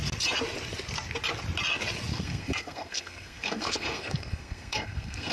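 A long metal spoon stirring chicken masala in a large aluminium pot, knocking and scraping against the pot in irregular strokes.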